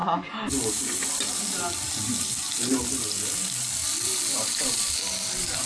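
Tomahawk steak and asparagus sizzling on a hot grill plate during the first sear, a steady hiss that starts about half a second in, right after a laugh cuts off.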